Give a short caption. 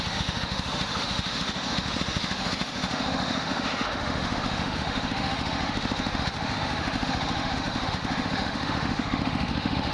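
Homemade circular saw bench, its blade belt-driven by a stationary engine, ripping a log lengthwise: the engine runs steadily under the rasping noise of the blade cutting through the wood.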